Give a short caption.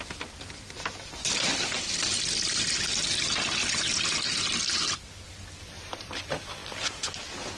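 Paper crackling as a letter burns over a bathroom sink, with scattered sharp clicks.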